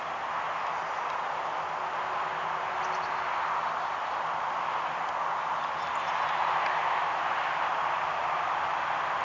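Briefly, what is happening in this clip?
Steady background noise with no rocket motor or engine sound, and a few faint, short high chirps scattered through it.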